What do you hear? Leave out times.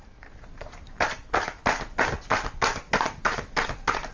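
A deck of Osho Zen Tarot cards being shuffled by hand.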